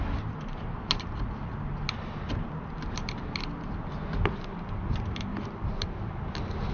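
Irregular sharp clicks and small handling noises as a piece of old rubber-and-plastic weather stripping is pried and pulled loose from a car's door frame.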